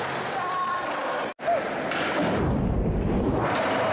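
Skateboards rolling and board impacts on a hard gymnasium floor, echoing in the large hall, with people talking in the background. The sound cuts out sharply about one and a half seconds in, then picks up with a low rumble.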